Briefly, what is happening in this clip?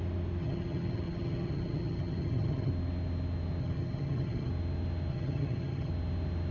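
Light aircraft's piston engine and propeller droning steadily in level cruise, heard from inside the cockpit.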